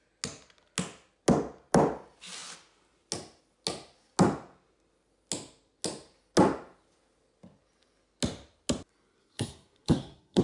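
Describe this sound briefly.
A hand tool striking the old wooden floor joists and the packed soil around them in quick, irregular sharp blows, a couple of dozen in all.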